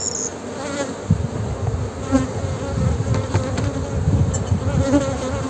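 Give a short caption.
Honeybees buzzing steadily around an open-air beehive, with a few short knocks as stones are set down on the hive's wooden lid.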